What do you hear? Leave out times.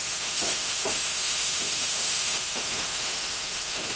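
Marinated beef strips sizzling steadily in a frying pan, with a few light clicks and scrapes as metal tongs stir the meat.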